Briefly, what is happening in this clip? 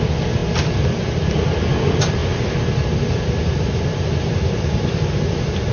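Class 170 Turbostar diesel multiple unit heard from inside the passenger saloon while under way: a steady low rumble from the underfloor diesel engine and running gear, with a faint hum above it. A few sharp clicks or rattles come at scattered moments, about four in all.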